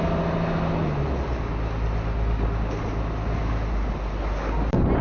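Passenger boat's engine running steadily under a rush of wind and water. A sharp click and an abrupt change in the sound come near the end.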